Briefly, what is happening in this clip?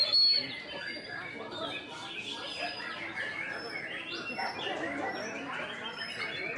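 White-rumped shama (murai batu) singing a dense, unbroken run of varied whistles, chirps and harsh squawky notes.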